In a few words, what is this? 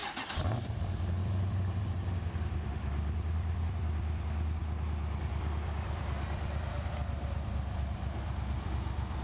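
car engine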